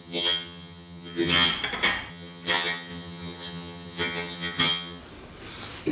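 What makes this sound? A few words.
glass jar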